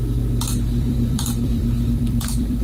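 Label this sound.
computer clicking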